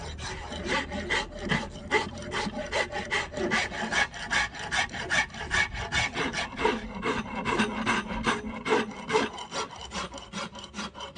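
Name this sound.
hand file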